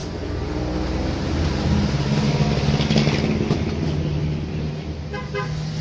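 A motor vehicle's engine running nearby, its pitch rising a little midway, with a brief horn toot about five seconds in.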